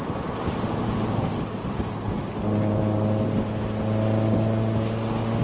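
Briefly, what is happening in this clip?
Mazda MX-5 NC roadster with a BBR Super 185 upgrade, its four-cylinder engine heard from on board.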